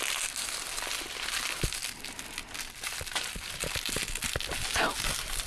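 Packing wrap crinkled and pulled open by hand to free individually wrapped pieces of jewelry: a continuous crinkling with many small crackles and tearing sounds, a little louder near the end.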